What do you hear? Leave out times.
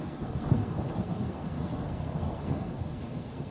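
Thunderstorm.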